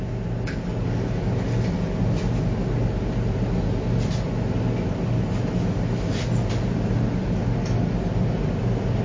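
A steady low machine hum, with a few faint, sharp clicks of metal transmission parts being handled.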